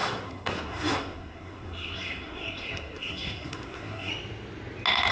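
The last couple of hammer taps on a flat metal tool driven into the sand mold, loosening the packed sand around the small brass casting. Then small birds chirp for a few seconds, and there is a brief clattering rattle near the end.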